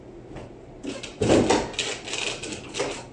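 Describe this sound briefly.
A denim garment being shaken out and flapped by hand, cloth snapping and rustling in two bouts.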